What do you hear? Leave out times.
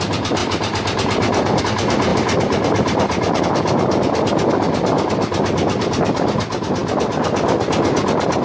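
A small fishing boat's engine running steadily under way, with a rapid, even beat and the rush of water and wind over it.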